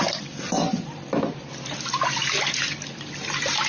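Toor dal being washed by hand in water in an aluminium pressure cooker: water swishing and splashing as fingers stir through the lentils, with a few sharp clicks.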